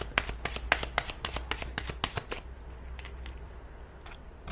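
A deck of divination cards being shuffled by hand: a quick run of flicking card clicks that thins out to a few scattered clicks after about two and a half seconds.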